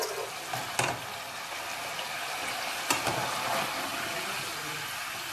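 Potato fries deep-frying in hot sunflower oil, a steady sizzle, with a few short knocks of the metal skimmer scooping them out of the pot into an enamel bowl.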